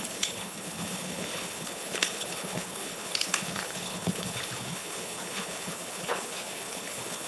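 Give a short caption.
Scattered small clicks and taps at irregular intervals, a few sharper than the rest, over a steady low hiss.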